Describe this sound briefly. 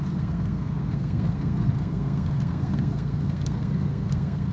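Snowplow truck's engine running steadily, heard from inside the cab while driving, a low even drone.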